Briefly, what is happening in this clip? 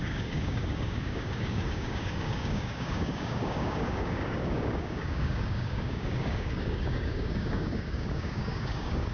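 A passenger train's coach running at speed, the wheels rattling on the rails under a steady rush of air, heard at the open doorway of the moving coach. The noise is loud and steady.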